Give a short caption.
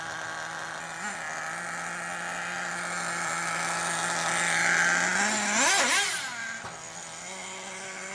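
Small nitro engine of an HPI Firestorm RC truck running at a steady pitch.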